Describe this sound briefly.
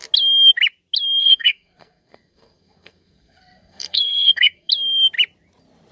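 Caged prenjak, a small grey warbler with a rufous cap, singing loud, sharp high chirps in short phrases of two or three notes, each note dropping quickly in pitch.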